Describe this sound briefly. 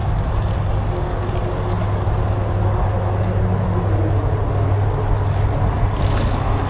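Riding a bicycle on a paved trail: wind on the microphone and tyre noise make a steady low rumble.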